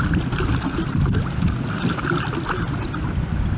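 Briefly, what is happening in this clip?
Water splashing and churning as a homemade pedal kayak's paddle-wheel propellers turn through the sea, with wind rumbling on the microphone.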